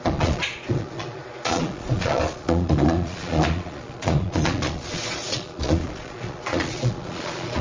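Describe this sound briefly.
PVC ceiling panels knocking and clattering as they are pushed and slotted into place overhead.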